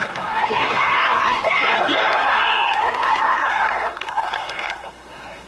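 Several people shouting and yelling over one another on a football field, high-pitched and unintelligible, until about four seconds in. After that it quietens, with a few sharp knocks.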